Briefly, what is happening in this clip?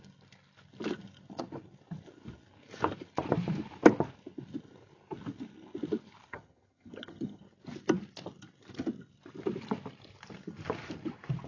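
Wet fishing net being hauled in by hand over the side of a wooden boat: irregular rustling, dripping and splashing, with sharp knocks against the hull.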